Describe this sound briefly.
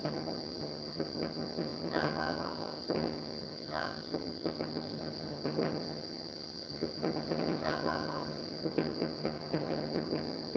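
Distant aerial fireworks going off in irregular sharp pops and crackles, with several close together in places. A steady high-pitched tone runs underneath.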